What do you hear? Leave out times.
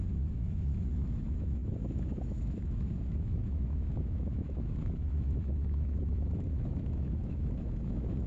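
Steady low rumble of a truck driving slowly over dirt farm tracks, picked up by a camera riding on its hood, with wind buffeting the microphone.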